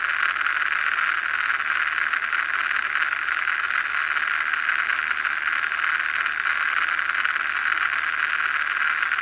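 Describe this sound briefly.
Steady in-cockpit noise of an RV-9A light aircraft in cruise flight: engine and propeller running, with air rushing over the canopy, unchanging throughout.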